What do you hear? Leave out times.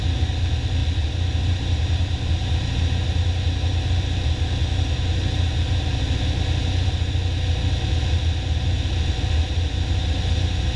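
Piper Warrior's four-cylinder Lycoming engine and propeller droning steadily in flight, heard inside the cabin.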